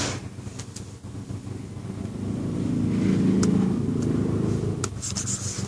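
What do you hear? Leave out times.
Stylus pen nib tapping and scraping on the glass screen of a Cintiq Companion pen tablet.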